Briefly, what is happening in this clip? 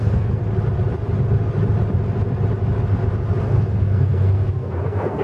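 Motorboat engine running steadily at speed, with wind buffeting the microphone and water rushing past the hull.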